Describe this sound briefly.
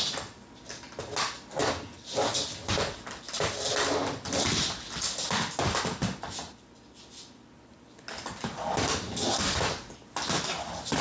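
Blue-and-gold macaw working at a plastic Super Soaker water gun with its beak: irregular knocks, clicks and scrapes of beak on hollow plastic, with the toy shifting on a tile floor. The noises come in two spells.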